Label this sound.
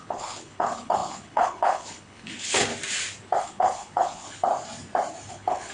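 marker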